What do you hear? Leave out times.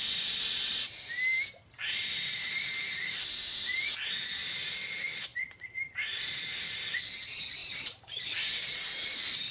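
Young falcon calling over and over in long harsh screeches, with short rising chirps scattered between them, typical of a hungry bird begging at feeding time.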